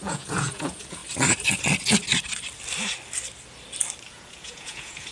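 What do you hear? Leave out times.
A small dog being walked on a leash, with irregular scuffs, clicks and knocks.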